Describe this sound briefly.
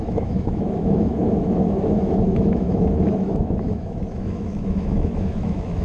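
Steady rumble of a mountain bike ridden at race speed, its tyres running over grass and pavement, heard through an action camera riding along on the bike or rider.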